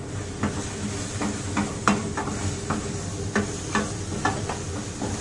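Wooden spatula stirring spiced onion-tomato masala in a stainless steel pot, with irregular scrapes and light knocks against the metal, over a soft sizzle of the masala frying. A steady low hum runs underneath.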